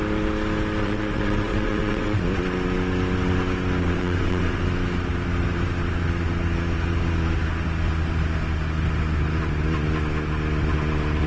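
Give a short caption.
2021 Yamaha MT-09's 890 cc inline three-cylinder engine running through an Akrapovic carbon full-system exhaust with no dB killer, heard from on board while riding. It holds a steady drone at cruising speed.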